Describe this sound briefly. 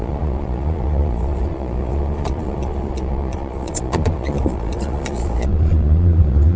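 Car driving, heard from inside the cabin.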